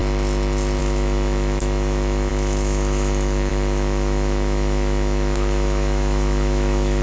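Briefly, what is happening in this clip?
Steady electrical mains hum with a buzz of evenly spaced overtones, picked up in the recording chain.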